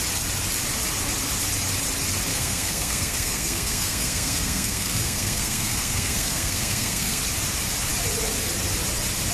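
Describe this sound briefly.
Steady hiss with a low hum underneath, even throughout, with no distinct knocks, crunches or calls.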